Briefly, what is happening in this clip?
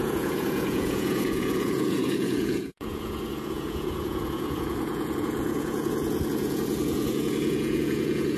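Motor and drivetrain of a radio-controlled scale crawler running steadily.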